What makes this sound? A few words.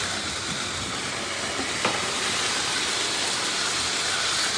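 model train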